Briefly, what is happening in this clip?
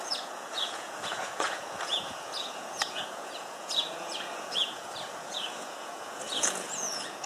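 A small bird chirping over and over.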